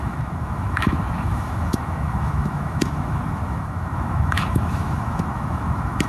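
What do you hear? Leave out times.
Baseball practice impacts: about nine sharp cracks and pops at irregular intervals, from balls being hit and caught, over a steady low rumble.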